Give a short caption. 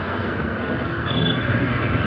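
Busy road traffic of buses and cycle rickshaws with repeated vehicle horns.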